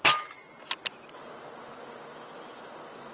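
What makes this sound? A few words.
air rifle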